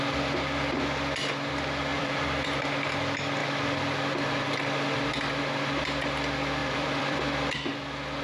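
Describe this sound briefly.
Light metal clicks and taps, scattered and irregular, from parts of a T5 manual transmission being handled and fitted together, over a steady machine hum.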